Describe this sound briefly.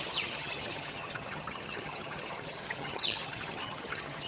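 Songbirds singing and chirping, with many short calls and fast trills, over the steady rush of a waterfall.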